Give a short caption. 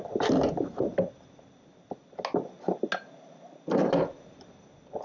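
Hand tools and metal parts being handled on a workbench: a dozen or so short clinks and knocks at uneven intervals, some in quick clusters.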